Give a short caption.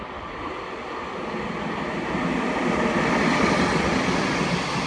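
A train passing along the track beside the platform.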